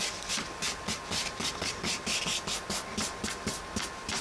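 Wide flat paintbrush stroking and dabbing acrylic paint onto a foam board, in a quick, even run of short brushing strokes, about four a second.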